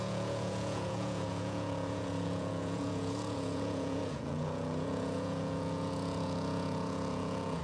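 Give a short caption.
Old Dodge pickup's gasoline engine running hard at high, steady revs as it drags a weight-transfer pulling sled.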